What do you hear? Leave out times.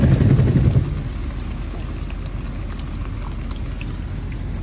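Water leaking through a car's roof, pouring and dripping onto the centre console inside the cabin.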